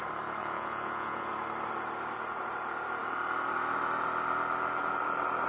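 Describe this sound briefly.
Honda NT700V's V-twin engine running at road speed, its note rising and falling as the throttle opens and closes through the curves, with several brief dips.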